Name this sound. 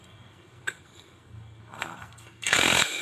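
impact driver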